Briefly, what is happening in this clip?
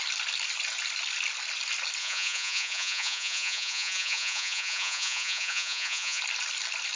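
Water running steadily from a bath tap and falling into a bathtub, an even, unchanging splash of water.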